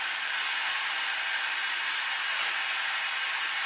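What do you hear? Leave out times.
Water heating in a kettle: a steady, even hiss.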